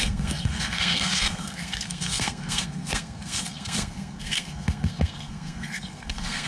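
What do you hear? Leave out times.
Fingers scraping and digging through dry, crumbly soil, with irregular crunches and sharp clicks as dirt is scratched away around a large snail.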